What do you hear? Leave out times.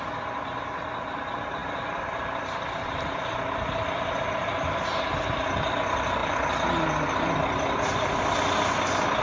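Fire engine's diesel engine running as the truck pulls out and drives away, growing gradually louder.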